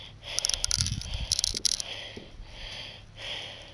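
Copper BBs being fed one at a time into a BB gun by hand: a cluster of small clicks and rattles between about half a second and two seconds in, then soft rustling handling sounds.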